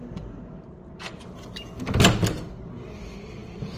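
Hotel room door with a key-card lock being unlocked and opened: a light click about a second in, then a louder clatter of lever handle and latch about two seconds in.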